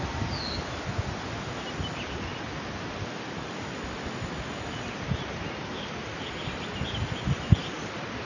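Steady hiss of wind in the trees with faint, high bird chirps, more of them in the second half, and a few short low thumps, the sharpest a little after seven and a half seconds in.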